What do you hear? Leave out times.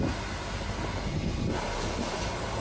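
Numatic George vacuum cleaner running, a steady rushing hiss of suction at its stainless steel wand as it pulls in clumps of fur, broken by a few sharp knocks.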